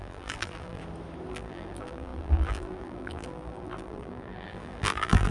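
Handling noises as a wet circuit board and cleaning things are moved about on a mat: scattered light clicks, a knock about two and a half seconds in and a louder clatter near the end, over a low rumble.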